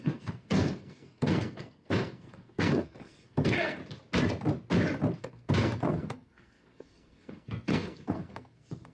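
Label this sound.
thump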